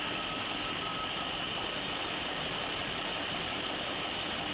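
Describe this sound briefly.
PCMC 23 cm napkin folding machine running steadily, feeding a paper web off a large parent roll. It makes a loud, even, hissing mechanical noise with a faint steady whine.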